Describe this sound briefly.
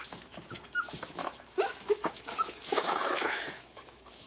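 Miniature beagles at a pet carrier: a few short whimpers and yips among many small clicks and scuffles.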